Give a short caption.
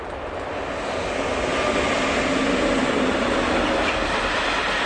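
A container freight train passing close by at speed.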